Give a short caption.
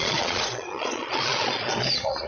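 Radio-controlled scale rock crawler's electric motor and gears whining in short bursts of throttle as it climbs over rocks, with faint chatter from onlookers.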